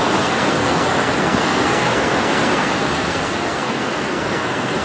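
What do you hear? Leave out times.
Ocean surf breaking and washing up a sandy beach, a steady rush that swells and eases.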